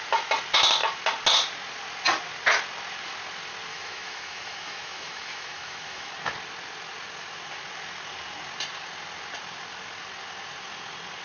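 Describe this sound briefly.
Vegetables sizzling in a kadai while a spatula stirs them, clinking and scraping against the metal pan.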